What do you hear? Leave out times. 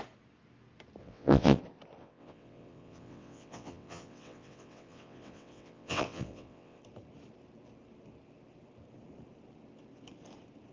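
Handling noise from a covered handheld camera.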